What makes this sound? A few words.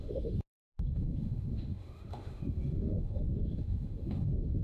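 wind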